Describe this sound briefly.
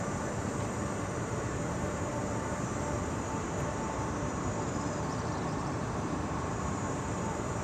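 Steady outdoor city noise, an even roar of traffic, with no distinct events.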